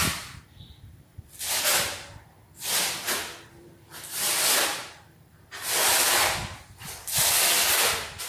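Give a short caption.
Steel notched trowel scraping cement mortar across a concrete subfloor in about a dozen separate sweeping strokes.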